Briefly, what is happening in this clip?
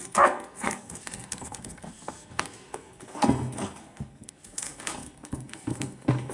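A metal tool scraping and knocking against a bonsai pot and a hard, tightly packed root ball while the root ball is worked loose.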